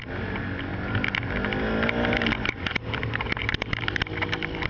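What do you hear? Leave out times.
Can-Am quad's V-twin engine pulling along a dirt trail, its pitch rising and falling with the throttle under heavy wind noise on the helmet camera.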